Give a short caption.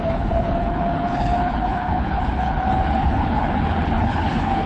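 A rail vehicle, such as a tram or train, passing.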